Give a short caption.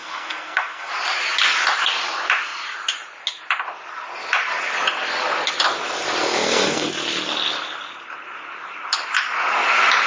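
Many sharp metallic clicks of an open-end wrench on the ball-stud mount of a Honda BR-V tailgate gas strut as it is turned.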